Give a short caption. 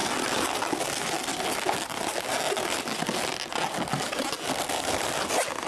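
Latex 260 modeling balloons rubbing and squeaking against each other as they are twisted and wrapped by hand, a dense, unbroken run of small crackles and squeaks.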